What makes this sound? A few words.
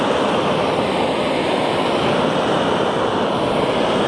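gas torch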